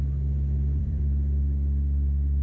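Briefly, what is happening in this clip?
Steady, loud drone of an airplane's engines heard inside the passenger cabin, a deep hum made of several steady low tones that barely changes.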